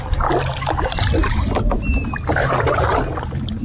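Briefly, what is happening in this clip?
Water splashing and sloshing around a fishing paddleboard in shallow water, in irregular bursts over a low, steady rumble, while a hooked trout is brought alongside.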